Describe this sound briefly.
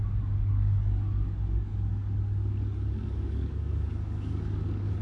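Model electric tram running on a garden track, its motor and gearbox giving a steady low hum while the wheels rumble on the rails, the rumble growing as it approaches. The gear noise is put down to a gearbox whose lubricating grease has deteriorated.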